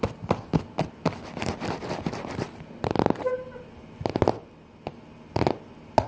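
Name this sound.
tapping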